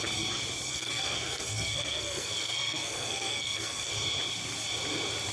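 Steady high-pitched drone of a forest insect chorus, with a low rumble and a few faint footsteps on a dirt path.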